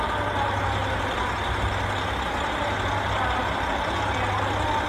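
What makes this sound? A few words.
diesel railcar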